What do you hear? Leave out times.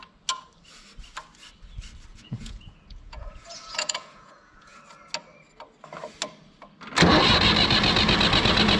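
Fiat 480 tractor's diesel engine turned over on the starter with its injector lines opened, to bleed air from the fuel system.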